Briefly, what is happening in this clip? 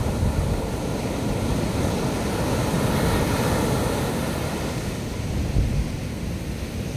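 Rough-sea surf: large waves breaking and washing up a sand beach in a continuous roar that swells and eases as each set comes in. Wind buffets the microphone with a low rumble.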